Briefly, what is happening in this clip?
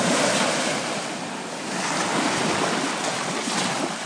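Small bay waves breaking and washing up a sandy beach.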